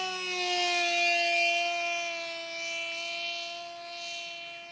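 Electric motor and propeller of a TekSumo flying wing giving a steady whine in low-level flight. The pitch drops slightly over the first couple of seconds, as the throttle eases, and then holds.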